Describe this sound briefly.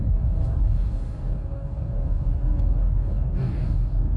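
A car's steady low road and engine rumble, heard from inside the cabin while driving along a paved road.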